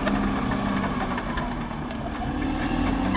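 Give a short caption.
Caterpillar D6R XL crawler bulldozer's diesel engine running under load as the machine works the dirt, with occasional clanks.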